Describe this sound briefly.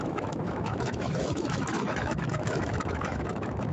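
Steady low rumble of a ferry's engines under wind blowing across the open deck, with a small cloth flag flapping rapidly and irregularly in the wind.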